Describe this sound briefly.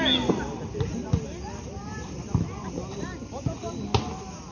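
Volleyball rally: a leather ball struck several times with sharp slaps, over players and spectators shouting and chattering.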